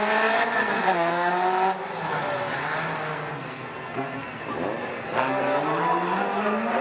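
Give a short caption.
Alpine rally car's engine revving hard and dropping back again and again as it accelerates and brakes between slalom gates.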